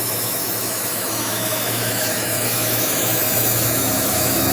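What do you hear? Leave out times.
Oxy-fuel gas torch flame hissing steadily as it heats the bent section of an axle shaft for straightening, over a steady low hum from the shop.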